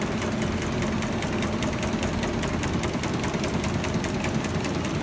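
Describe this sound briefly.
Raschel warp knitting machine running at speed: a loud, steady, very fast mechanical clatter with a steady hum underneath.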